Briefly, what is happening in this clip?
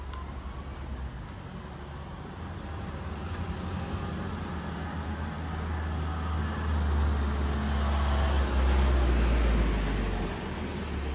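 A motor vehicle's engine running, a heavy low rumble that grows louder, eases off and swells again.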